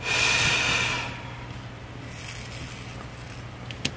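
A man's short breathy laugh, fading out within about a second and a half, then only faint room tone.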